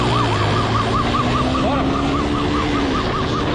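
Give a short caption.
Police siren in a fast warbling yelp over heavy wind and road noise.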